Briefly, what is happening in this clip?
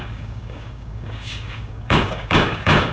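Hammer tapping the little door stoppers into an IKEA Brimnes wardrobe panel.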